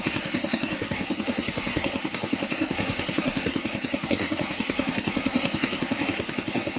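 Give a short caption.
Engine-driven circular sawmill ripping a long plank of waru timber: the engine runs with a fast steady beat under the hiss of the blade cutting through the wood.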